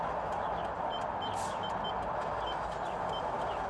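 Short high beeps from a handheld card payment terminal's keypad as keys are pressed, about six over a few seconds, over a steady background hiss.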